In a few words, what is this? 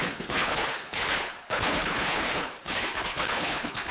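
firecrackers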